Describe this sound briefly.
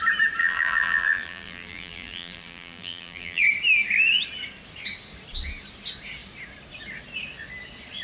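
Small birds chirping and singing.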